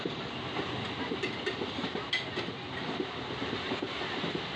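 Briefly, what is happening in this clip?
A train running at speed, heard from inside a coach: a steady rumble with dense clattering of wheels over the rails, without a break.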